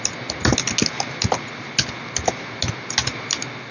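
Typing on a computer keyboard: a string of light, unevenly spaced keystrokes as a terminal command is typed.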